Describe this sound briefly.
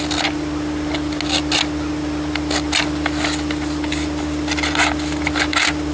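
Gobbler Guillotine broadhead blades drawn through a sheet of paper in a sharpness test: a string of short, scattered scratching and slicing sounds of paper being cut. This is a blade judged maybe not quite as sharp as the Magnus Bullhead.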